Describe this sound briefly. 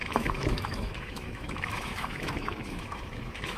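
Mountain bike riding down a rough trail.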